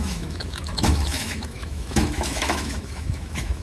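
Young mongooses feeding on dead rats: faint, irregular crunching and clicking as they chew and tear at the carcasses.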